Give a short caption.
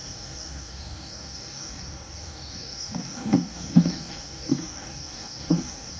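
Insects chirping steadily in a high, pulsing drone, with dull thumps and knocks from handling a hoe and a plastic watering can.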